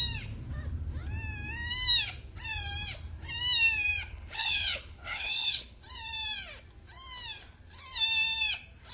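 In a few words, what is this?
kitten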